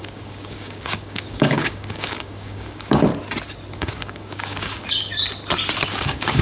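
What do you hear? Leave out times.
Packaged stencils being handled and laid down one after another.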